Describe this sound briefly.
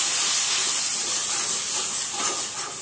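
Masala paste frying in hot oil in a kadai.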